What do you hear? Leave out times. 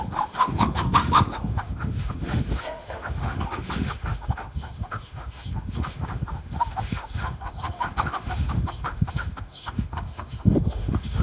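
Aseel chickens clucking continuously, a hen and her chicks calling in quick short notes while being handled in a wire cage.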